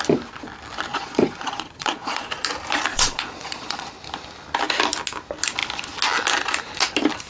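Plastic blister pack with a cardboard backing crinkling and crackling as it is torn open by hand, with one sharp snap about two and a half seconds in.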